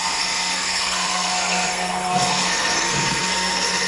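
Coffee vending machine dispensing black coffee into a paper cup: a steady motorised whirring hum as the drink runs out of the spout, wavering a little in its second half.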